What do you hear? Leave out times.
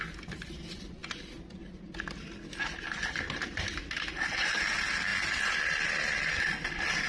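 Plastic toy monster truck handled and pushed back and forth across a tabletop.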